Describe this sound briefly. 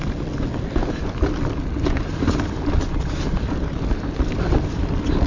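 Electric mountain bike ridden over rocky, leaf-strewn singletrack: tyres crunching over leaves and stones, and the bike rattling and clicking over the rocks, with a steady low hum through most of it.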